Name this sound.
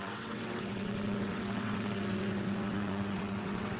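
gyrocopter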